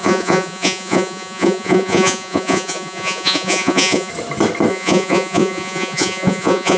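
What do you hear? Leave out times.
A metal utensil clinking and knocking against crockery in quick, irregular strokes, as soggy mashed food is broken up so it will wash down the sink.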